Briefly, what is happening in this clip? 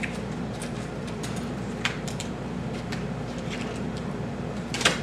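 Small diamond-painting tools (metal tweezers, plastic pen and wax containers) being picked up off a wooden table and put into a burlap drawstring bag: a scatter of light clicks and taps.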